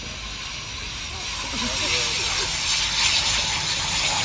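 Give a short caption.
Twin Eurojet EJ200 turbofans of a Eurofighter Typhoon running as the jet rolls out along the runway after landing.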